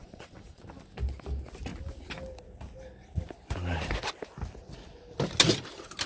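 Footsteps and handling knocks from a person walking while holding the phone, with low thuds a second or so in and a sharper knock near the end.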